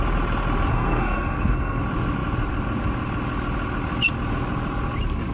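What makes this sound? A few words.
engine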